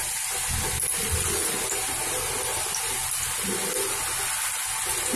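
Rice-flour gavvalu (small dough shells) deep-frying in hot oil: a faint, steady sizzle with a few small crackles, the oil bubbling hard around the freshly added dough.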